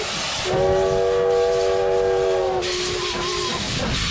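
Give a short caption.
Steam whistle of a 1911 Baldwin 4-6-0 narrow-gauge steam locomotive blowing several blasts, two of them long, over the loud hiss of steam venting from the engine's open cylinder cocks.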